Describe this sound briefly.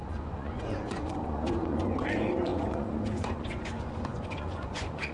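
Tennis balls struck by racquets during a doubles point on a hard court.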